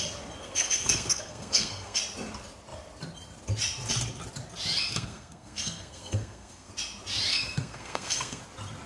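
Caged finches chirping: many short, high calls one after another, with a few soft low thumps in between.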